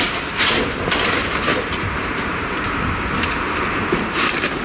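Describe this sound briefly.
A snow shovel cutting into packed roof snow.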